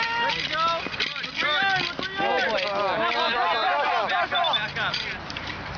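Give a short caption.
Spectators and teammates shouting and yelling encouragement, many voices overlapping.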